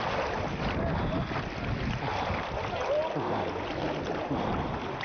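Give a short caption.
River water sloshing and splashing around a camera held at the waterline as a whitewater swimmer kicks through the current on a float board, with a rushing, uneven wash of water noise.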